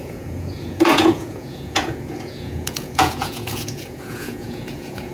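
A few short, quiet knocks and clicks from handling a plastic blender jar and fitting its lid, the loudest about half a second in; the blender motor is not yet running.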